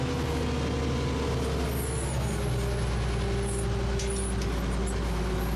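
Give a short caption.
Wheel loader's diesel engine running, heard from inside the cab.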